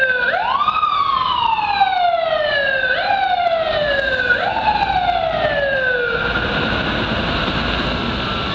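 Fire engine siren wailing in repeated cycles, each a quick rise in pitch and a long slow fall. It winds down and stops about six seconds in, leaving the hum of city traffic.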